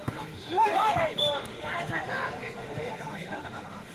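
A volleyball spike lands with one sharp smack just after the start. About a second in, men's voices break into loud shouts, and calling and chatter go on after.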